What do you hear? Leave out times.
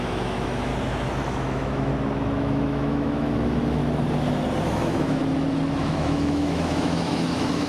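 Highway traffic noise.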